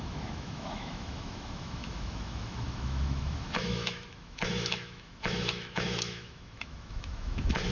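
Byrna SD CO2-powered launcher fired four times in quick succession, short sharp pops less than a second apart, starting a little past halfway through.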